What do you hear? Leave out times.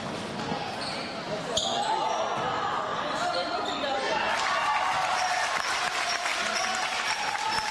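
Basketball game on a gym's hardwood court: the ball is dribbled and bounced while players and spectators shout over one another, with short sneaker squeaks.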